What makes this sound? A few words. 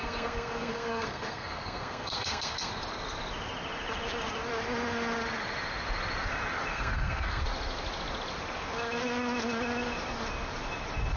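bee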